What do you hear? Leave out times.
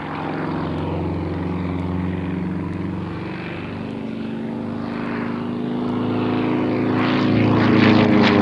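Yak-52's nine-cylinder M-14P radial engine and propeller running through aerobatic manoeuvres.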